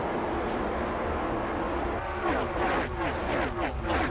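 A pack of NASCAR stock cars' V8 engines at full throttle as the field streams past at race speed, a dense, steady engine noise. From about two seconds in, a man's voice comes in over it.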